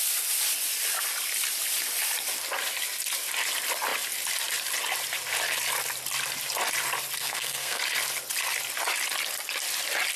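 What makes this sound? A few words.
insects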